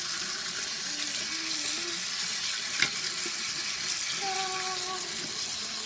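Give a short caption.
Kitchen tap running a steady stream into a stainless steel sink, splashing over a melting block of ice in a glass jar and down the drain. The water is being used to defrost the ice.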